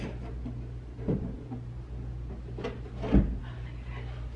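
Knocks and clunks of a large flat-screen TV being worked onto its wall mount: a few separate knocks, the loudest about three seconds in, over a steady low hum.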